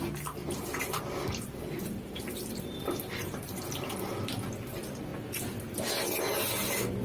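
Wet squishing and small clicks of fingers mixing rice with runny dal on a plate. About six seconds in comes a louder wet sound as a handful is put in the mouth and eaten.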